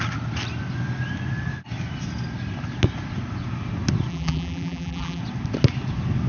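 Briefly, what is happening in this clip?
Two sharp thumps of a soccer ball being struck.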